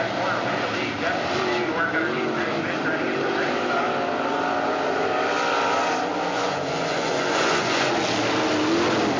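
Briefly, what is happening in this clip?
A pack of dirt-track Sportsman race cars running at race pace, their V8 engines rising and falling in pitch as they go through the turns.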